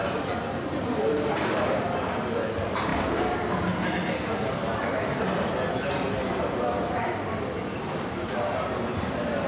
Porto, at Costa Coffee - busy afternoon at a cafe
coffee house bustling with customers.